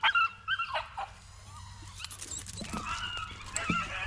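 Several beagles yelping and whining, straining eagerly on their leashes. A quick run of short high yelps comes first, then after a lull longer wavering whines start about two and a half seconds in.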